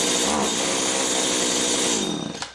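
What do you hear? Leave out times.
Stihl FS 75 trimmer's two-stroke engine running on stale fuel.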